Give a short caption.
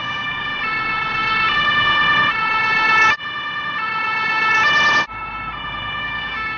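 Swedish police car siren.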